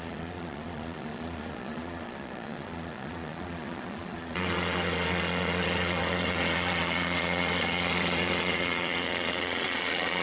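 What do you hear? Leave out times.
Boat engines running steadily, with the sound changing abruptly a few times between passing boats.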